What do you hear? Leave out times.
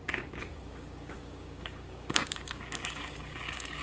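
Plastic squeeze bottle of Sweet Baby Ray's barbecue sauce being opened and squeezed upside down into a plastic mixing bowl: scattered clicks and crinkles of the plastic.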